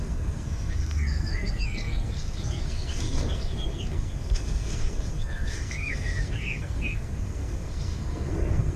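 Songbirds chirping, with many short notes gliding up and down, over a steady low rumble. A few faint knocks come from handling the landing net.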